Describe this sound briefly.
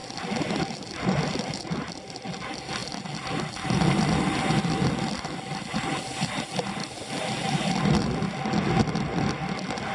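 Riding sounds picked up by a camera on the handlebar of a Scott Foil road bike in a race: wind rushing over the microphone, with a fast mechanical whir and rattle from the drivetrain and tyres.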